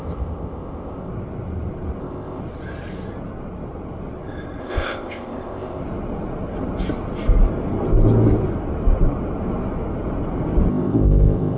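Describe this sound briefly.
Car driving slowly over packed snow, heard from inside the cabin: a steady low rumble of engine and tyres, with a few brief knocks and clicks.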